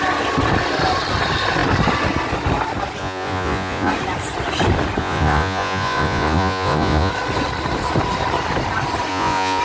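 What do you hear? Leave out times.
Mumbai suburban electric local train running, heard from its open doorway: the wheels clatter over the rail joints, under a steady whine that slowly falls in pitch.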